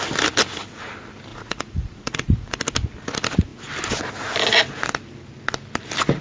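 Pages of a paperback book being flipped and handled: paper rustling and scraping in short swishes, with scattered sharp clicks and taps.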